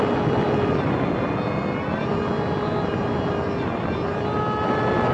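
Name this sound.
jet ski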